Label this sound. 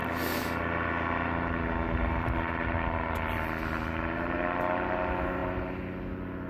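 paramotor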